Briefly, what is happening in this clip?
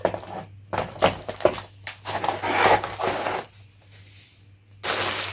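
Bubble wrap and plastic packaging crinkling as they are handled.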